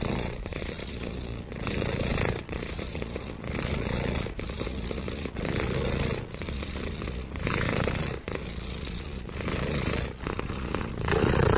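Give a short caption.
A cat purring steadily and close up.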